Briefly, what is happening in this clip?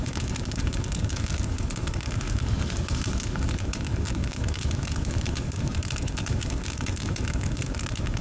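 Wood fire crackling, with irregular sharp pops over a low steady rumble.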